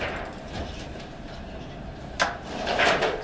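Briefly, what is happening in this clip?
A few light knocks and clatters over a steady low hum of room noise.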